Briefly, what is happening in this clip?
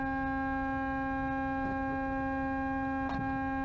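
Semi-truck air horn held in one long, steady blast.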